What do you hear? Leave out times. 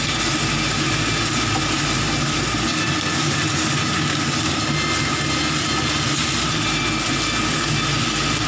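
Chicken pieces and ginger sizzling in a hot wok as they are stir-fried with a wooden spatula, with a steady hum underneath.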